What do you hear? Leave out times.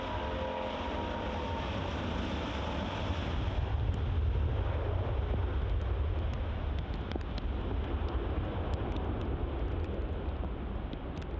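Airbus A350's Rolls-Royce Trent XWB turbofans spooling up to take-off power.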